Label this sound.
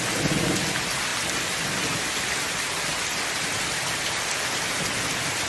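rain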